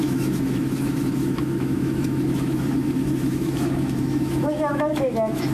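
Steady low cabin hum of a Boeing 787-8 taxiing after landing. About four and a half seconds in, a woman's voice starts over the cabin PA.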